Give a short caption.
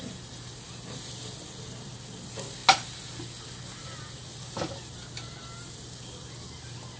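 Oysters in their shells bubbling and sizzling on a grill, still closed and not yet opened, with a steady hiss. Four sharp clicks.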